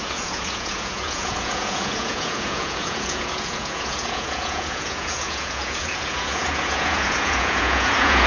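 Water trickling and splashing in a koi pond, growing louder over the last few seconds, with a low rumble near the end.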